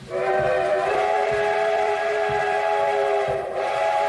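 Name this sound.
train whistle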